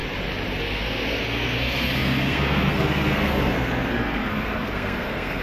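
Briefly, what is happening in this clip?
Wind rumbling on a handheld microphone over street traffic noise.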